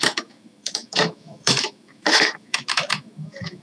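Computer keyboard being typed on, keystrokes coming in short irregular clusters.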